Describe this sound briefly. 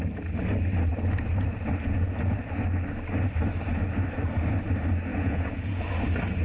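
Seawater splashing and rushing over a surfboard-nose action camera, with wind buffeting its microphone in a heavy low rumble.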